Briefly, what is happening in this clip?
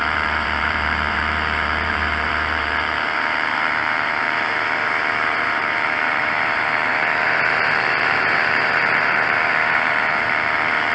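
Paramotor's engine and propeller running steadily at a constant throttle in flight.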